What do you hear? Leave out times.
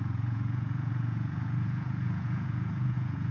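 KTM 390 Duke's single-cylinder engine running steadily under way.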